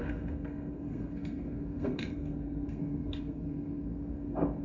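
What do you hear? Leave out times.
Scattered sharp clicks and crackles of a plastic water bottle being handled and its cap twisted open.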